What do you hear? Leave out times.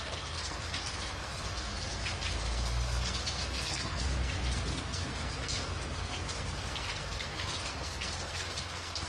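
Steady rain falling, a dense hiss of many separate drop hits.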